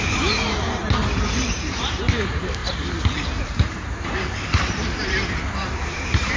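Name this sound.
outdoor ambience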